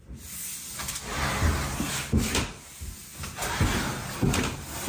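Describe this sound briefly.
Painter's tape being pulled off the roll again and again in short tearing rips, with rustling and light knocks between.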